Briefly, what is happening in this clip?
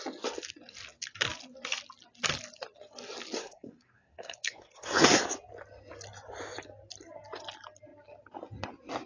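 Close-miked chewing and wet mouth clicks of a person eating chicken biryani by hand, irregular and continuous.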